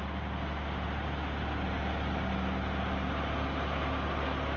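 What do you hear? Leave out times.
Diesel engines of two big tractors pulling ploughs under load, the nearer a John Deere 9560R with its 15-litre Cummins six. The engine note is steady and grows louder the whole time as they approach and the 9560R comes right up close.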